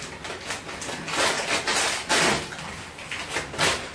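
Thin plastic packaging bag crinkling and rustling in the hands as a box is worked out of it, faint, in a few short bursts; the loudest comes about two and a half seconds in.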